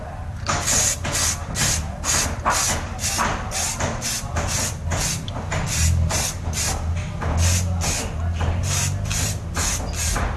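Aerosol spray paint can sprayed in short, quick bursts, about three hisses a second, starting about half a second in.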